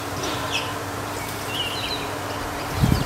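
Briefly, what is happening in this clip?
A Cape robin-chat bathing in a shallow bird bath.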